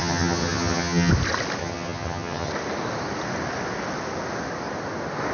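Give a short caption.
Atlantic surf in the shallows: waves roll in and break with a rushing wash.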